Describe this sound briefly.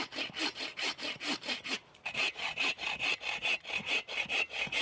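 Hand saw cutting through a dead branch into short firewood rounds with quick, steady back-and-forth strokes.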